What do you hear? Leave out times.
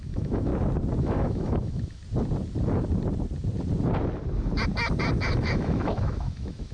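Ducks and geese calling: repeated quacks and honks as a flock works toward the decoys.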